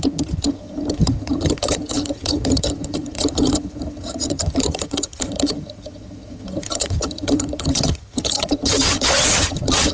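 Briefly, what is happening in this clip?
Hand scraping on the wooden chest's surface: clusters of irregular scraping strokes with short pauses, over a faint steady hum.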